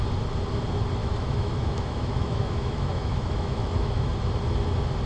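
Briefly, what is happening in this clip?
ATR 42-600's Pratt & Whitney PW127M turboprop engines and six-blade propellers, heard from inside the cabin, running steadily at low power while the aircraft holds still on the runway. A deep, unchanging drone with a faint steady high whine, and no spool-up.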